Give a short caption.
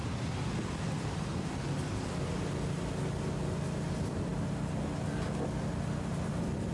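Engine of an open-sided park tour bus running as it drives, a steady low drone whose pitch shifts up and down a few times. Voices of passengers are heard over it now and then.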